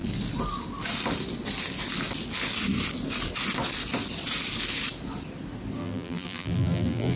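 Clear plastic food-handling glove crinkling in short, separate rustles as a hand presses and rolls a sticky rice cake in grated coconut. A faint low hum comes in about six and a half seconds in.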